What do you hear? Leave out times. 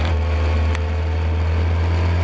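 1972 BMW R75/5's 750 cc air-cooled flat-twin boxer engine running hard under racing load, with wind rush over the on-bike microphone.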